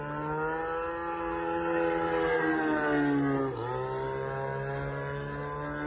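Radio-controlled model airplane flying overhead: a steady motor whine whose pitch slowly rises and falls as it flies, dipping sharply and recovering about three and a half seconds in.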